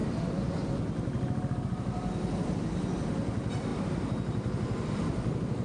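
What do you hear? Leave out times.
Royal Enfield Classic 350's single-cylinder engine running at riding speed, its exhaust beating steadily, with road noise, broken by two brief gaps of silence.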